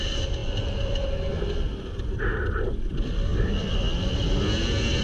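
Kawasaki KDX250's two-stroke single-cylinder engine revving up and down as the dirt bike is ridden at speed, with wind buffeting the microphone. The engine note drops briefly about two seconds in, then picks up again.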